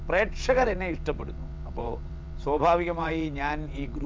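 A man speaking Malayalam in short phrases with brief pauses, over a steady low electrical mains hum in the recording.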